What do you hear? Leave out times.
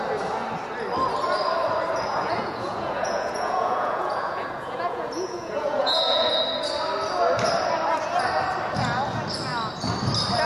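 Basketball game on a hardwood gym floor.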